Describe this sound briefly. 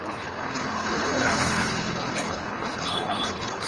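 Roadside traffic.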